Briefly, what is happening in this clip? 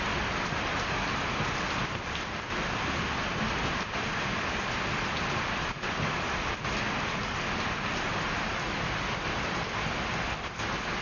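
Heavy rain pouring down, a steady, even hiss of falling rain.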